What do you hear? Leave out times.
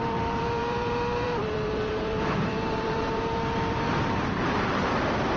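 Suzuki GSX-R1000 inline-four engine being ridden hard through the gears.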